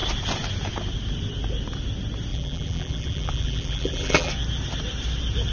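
Crickets chirping steadily, with a sharp metal clink about four seconds in as the aluminium pot lid is handled, and a few lighter clicks.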